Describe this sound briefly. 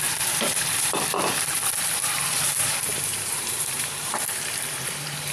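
Chicken masala and soaked rice sizzling in hot oil in a nonstick wok as a wooden spatula turns them, with a few sharp knocks of the utensils against the pan.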